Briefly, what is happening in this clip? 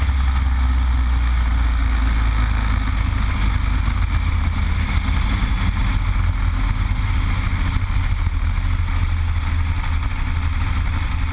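Yak-52's nine-cylinder Vedeneyev M-14P radial engine idling steadily on the ground, heard from the cockpit.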